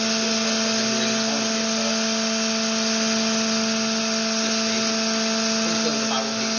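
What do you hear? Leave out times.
1998 Boy 22 D injection moulding machine running with its hydraulic oil-warming circuit on: a steady machine hum with a few fixed tones that does not change.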